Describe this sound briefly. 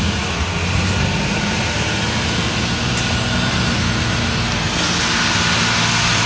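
Low, steady engine hum of heavy vehicles, a coach bus driving slowly on the snowy road.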